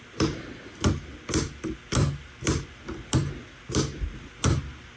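Steady ticking: single sharp clicks repeating at a fairly even pace, a little under two a second.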